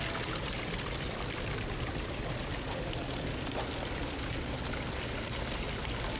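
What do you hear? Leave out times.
Steady splashing and trickling of running water from outdoor garden fountains.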